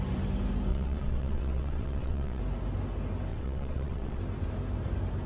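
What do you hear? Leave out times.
Bus engine heard from inside the passenger saloon, with a heavy low rumble. It runs steadily.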